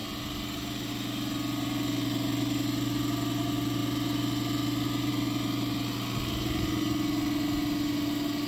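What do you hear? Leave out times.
Converted Husky air compressor running steadily, its pump driven by a replacement electric motor as it charges the tank from empty toward 150 psi; the run is smooth.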